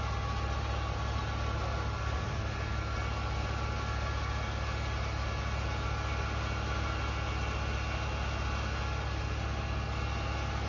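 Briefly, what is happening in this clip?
Fire engine's engine idling steadily, a continuous low hum.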